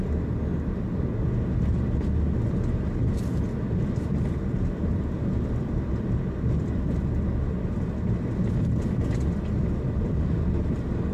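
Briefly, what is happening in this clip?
Car driving slowly, heard from inside the cabin: a steady low rumble of engine and tyre noise, with a few faint ticks.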